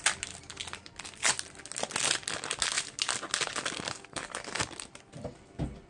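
Foil wrapper of a Pokémon trading card booster pack crinkling and rustling as it is handled and opened, a dense crackle that is busiest in the middle and dies down near the end.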